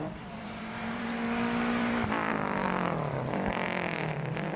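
Lancia Delta HF Integrale rally car's turbocharged four-cylinder engine driving past at speed. A quick rev at the start, then a steady note that falls away as the car goes by, with a couple of sharp cracks.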